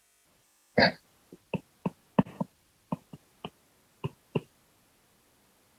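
Stylus tapping and ticking on a tablet's glass screen while handwriting: a string of faint, short, irregular clicks.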